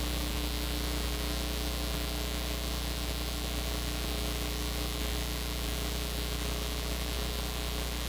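Steady hiss with a low electrical hum and a few faint constant tones: line noise from the audio feed, with no distinct event.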